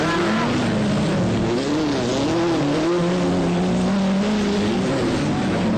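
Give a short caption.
Several stock-car engines racing together, loud, their pitches rising and falling and crossing as the drivers rev and lift.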